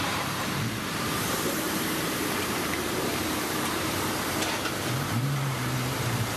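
An engine running steadily over a constant rushing noise; its pitch rises and holds higher about five seconds in.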